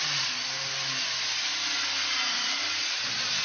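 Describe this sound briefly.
A small engine running, its pitch rising and falling as the speed changes, in three stretches broken by sudden cuts.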